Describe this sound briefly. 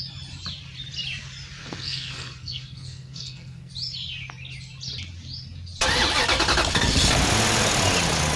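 Birds chirping.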